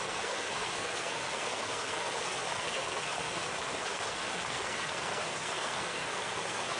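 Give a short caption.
Volcanic hot spring water bubbling and flowing, a steady rushing wash of water as gas bubbles up through the shallow iron-stained pool.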